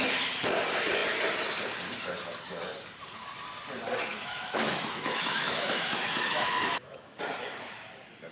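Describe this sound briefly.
Radio-controlled monster trucks racing side by side on a hard floor: motors whining and tyres squealing, with a few sharp knocks as they hit a wooden jump ramp and land.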